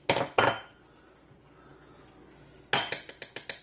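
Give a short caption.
Knife blade striking a plate again and again while slicing hard-boiled eggs: quick runs of sharp clicks with short pauses between them.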